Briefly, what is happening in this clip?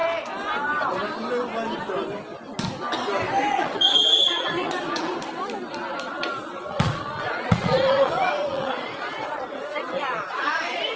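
Spectators chattering and calling out around a volleyball court, many voices at once.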